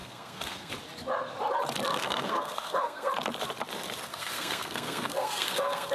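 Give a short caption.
Loose soil and gravel scraping and pattering as it is pushed by hand and tossed into a hole around a wooden post.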